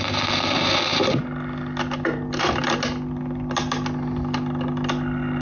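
The last faint notes of the record fade out about a second in. Then a Dansette Major record player hums steadily while its stylus and autochanger mechanism give a scatter of sharp clicks as the tone arm leaves the record and swings back to its rest.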